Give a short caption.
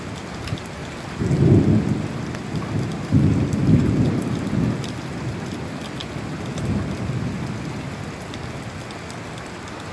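Steady rain falling.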